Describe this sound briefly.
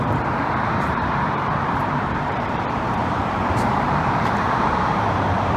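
Steady road-traffic noise.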